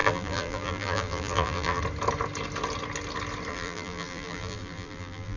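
Blended fruit juice trickling and pattering through a strainer into a pot, faint, tapering off toward the end.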